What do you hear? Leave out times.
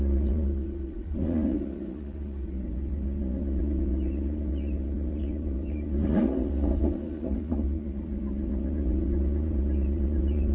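Toyota Camry TRD's 3.5-litre V6 with a resonator-deleted exhaust, heard at the tailpipes.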